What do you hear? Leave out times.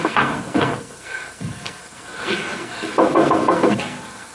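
Rapid knocking on a wooden door: a fast run of about eight blows.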